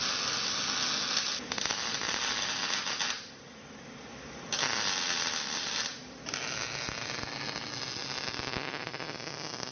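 Electric arc welding: a steady crackling hiss as plates are welded in. The arc stops twice, about three seconds in for a second or so and again about five and a half seconds in, then runs on a little softer.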